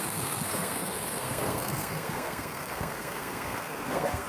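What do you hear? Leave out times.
Small forest river flowing over rocks and branches: a steady rush of water.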